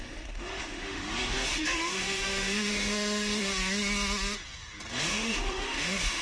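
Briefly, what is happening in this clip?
KTM motocross bike engine revving up and falling off again and again as the rider opens and shuts the throttle around the track.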